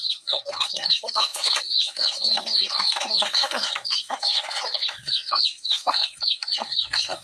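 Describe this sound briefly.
Free-range village chickens feeding on scattered corn and rice.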